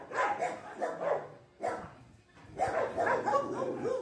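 Dogs barking in quick repeated barks, about three a second, with a pause of about a second near the middle and a denser run of barking after it.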